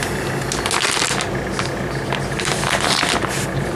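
A plastic bag crinkling in two bursts, about a second in and again around three seconds in, as a GPU water block is taken out of it.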